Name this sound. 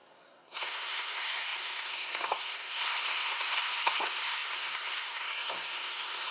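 frying food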